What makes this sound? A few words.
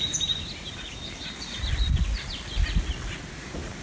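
bird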